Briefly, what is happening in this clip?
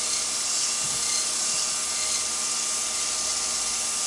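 Wood lathe running steadily with a hum, and abrasive paper hissing against a small spinning wooden finial as it is hand-sanded.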